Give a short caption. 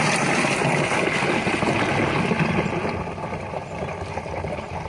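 Liquid pesticide mixture being poured into a backpack sprayer's tank: a steady splashing pour that gradually gets quieter.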